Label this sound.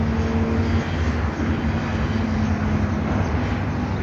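city traffic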